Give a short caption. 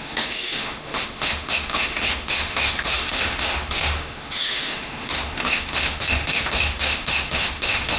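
Wire whisk beating barbecue sauce and grape jelly in a glass mixing bowl.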